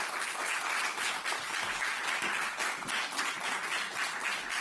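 Audience applauding, a dense, steady run of hand claps.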